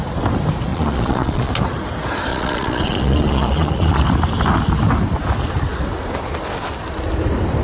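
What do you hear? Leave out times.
Wind buffeting the microphone while riding a Segway Ninebot ES4 electric scooter through traffic, an uneven low rumble.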